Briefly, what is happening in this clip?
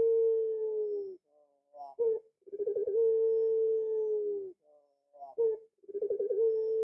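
Puter pelung (ringneck dove) cooing.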